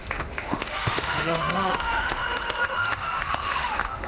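Spectators and players clapping and cheering with high-pitched shouts as runners score in a softball game; the irregular claps run throughout and the held, high yells swell from about a second in and trail off near the end.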